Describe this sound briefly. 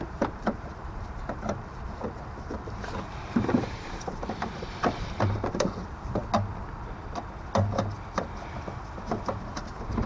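Screwdriver working the screws that hold the diverter valve in a Vaillant EcoTec Pro boiler: irregular small clicks, scrapes and taps of the tool on metal and plastic parts.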